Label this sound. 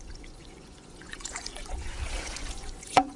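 chalk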